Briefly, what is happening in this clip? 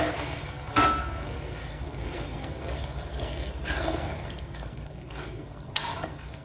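Metal ladle stirring thick chicken curry in an aluminium pot, scraping the pot and clinking against it now and then, as coconut milk is stirred in. A steady low hum runs underneath.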